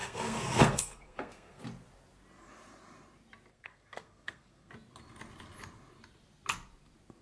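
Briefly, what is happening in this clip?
Hacksaw cutting into a brass key blank clamped at the bench edge, in runs of rough back-and-forth strokes.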